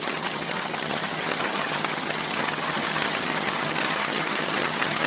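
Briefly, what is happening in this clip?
Heavy rain pouring down hard: a steady, even hiss of downpour.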